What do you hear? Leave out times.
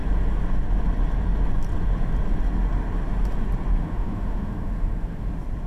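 Steady low rumble of road and engine noise from a car being driven.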